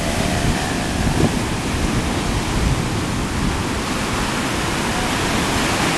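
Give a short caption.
Ocean surf breaking close to shore and whitewash rushing up the sand, a steady wash with swells of rumble as waves break, with wind buffeting the microphone.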